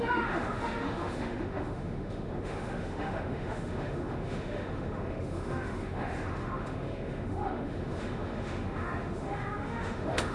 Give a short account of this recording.
the restourant Milky Way is arranged at Vilnius TV tower in 165 meters height. It has a slowly spinning floor, so visitors can observe a panorama of the city. Cracking sounds comes from floor spinning